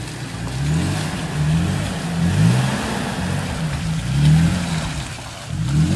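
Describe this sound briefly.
Off-road 4x4 engine revving up and down in repeated bursts.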